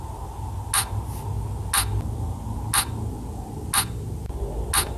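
A clock ticking once a second, six crisp, evenly spaced ticks.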